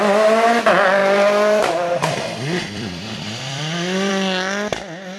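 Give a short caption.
Rally cars accelerating past one after another, their engines revving hard and dropping back through quick gear changes, with a few sharp cracks between shifts.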